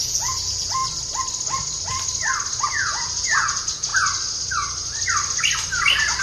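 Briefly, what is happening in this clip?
Recorded outdoor nature ambience.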